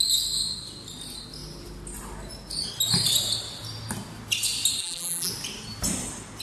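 Basketball bouncing on a hard concrete court, several thuds in the second half, with sneakers squeaking on the court surface throughout.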